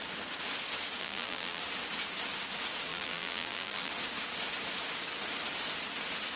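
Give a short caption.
A steady, high hiss with almost no low end.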